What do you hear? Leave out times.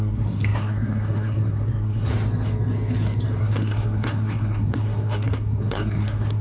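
Close mouth sounds of someone eating apple pie with cream: chewing, wet smacks and finger-licking clicks at irregular intervals.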